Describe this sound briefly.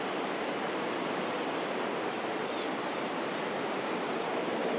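Steady rushing background noise.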